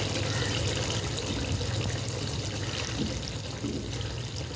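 Eel curry sizzling in a metal wok, a steady faint hiss that slowly gets quieter.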